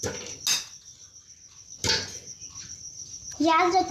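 A cricket trilling steadily on one high note, with three sharp clicks about a quarter second, three quarters of a second and two seconds in, the middle one loudest.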